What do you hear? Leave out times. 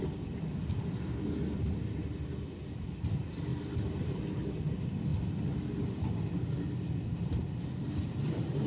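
Container flat wagons of a freight train rolling past close by.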